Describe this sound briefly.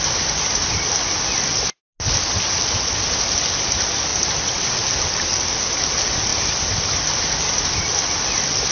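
Steady rush of flowing river water.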